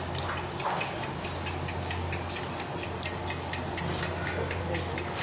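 A metal spoon stirring broth in a ceramic bowl, clinking lightly and irregularly against the bowl's side, over a steady low hum.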